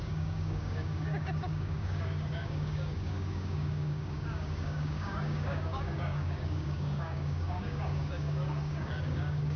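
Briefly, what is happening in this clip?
Steady low hum of a Dinosaur ride vehicle running.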